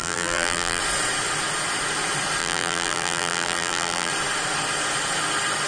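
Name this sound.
lathe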